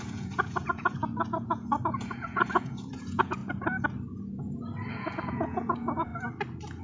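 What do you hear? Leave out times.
Gamefowl clucking in quick runs of short notes.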